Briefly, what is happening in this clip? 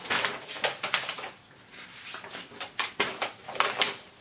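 Paper sheets of a printed instruction booklet rustling as they are unfolded, leafed through and laid down by hand.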